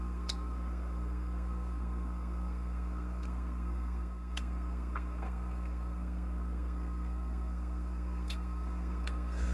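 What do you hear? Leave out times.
Steady low hum with a few faint high tones held under it, unchanging throughout. A few faint, scattered clicks of someone chewing fruit are heard over it.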